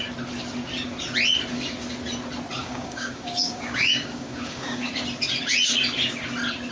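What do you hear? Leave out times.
Flock of cockatiels in an aviary, calling over and over with short chirps and squawks that come thicker in two busy stretches, over a steady low hum.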